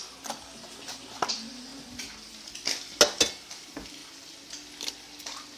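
Eggs frying in a pan: a steady sizzle broken by a series of sharp clicks and pops, the loudest a little past halfway.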